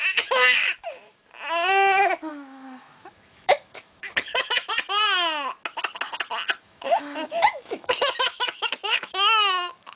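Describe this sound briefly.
A 10-month-old baby laughing hard in repeated bursts of belly laughs and giggles, with a few longer laughs that fall in pitch.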